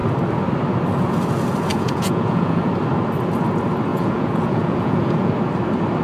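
Steady car cabin noise, with a few short crisp crunches about one to two seconds in as a Granny Smith apple is bitten and chewed.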